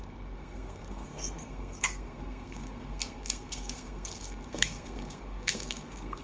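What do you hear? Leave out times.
Wet, sticky sounds of eating rice and fish curry by hand: scattered sharp clicks and smacks as fingers squeeze and mix the rice with curry and pick at the fish. A steady low hum runs underneath.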